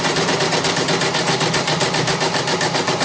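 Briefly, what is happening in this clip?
CNY E900 computerized embroidery machine stitching a design: a steady, rapid, even run of needle strokes that goes on without a break.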